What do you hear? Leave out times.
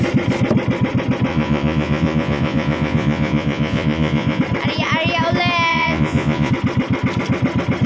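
Engine of a motorized outrigger boat (banca) running steadily at cruising speed, loud and close, with an even rapid firing beat.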